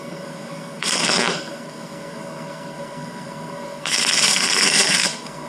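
Stick-welding arc from a 3/32 E6011 rod on a Weldpro 155 GD, crackling in two short bursts: about half a second just after the start, then just over a second near the middle. A faint steady hum sits under both.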